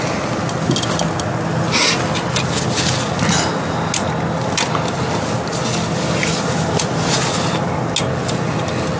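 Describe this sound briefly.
Scattered light metal clicks and clinks from a socket wrench and extension turning the fuel rail bolts a half turn at a time, over a faint steady low hum.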